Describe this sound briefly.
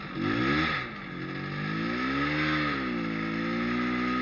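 Yamaha snowmobile engine running at a steady speed under the rider.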